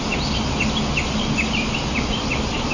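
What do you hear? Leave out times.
Birds chirping over a steady hiss.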